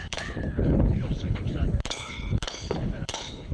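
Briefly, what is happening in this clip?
Semi-automatic pistol firing dozens of shots in quick strings at steel plates, the hits answered by a bright ringing clang from the steel.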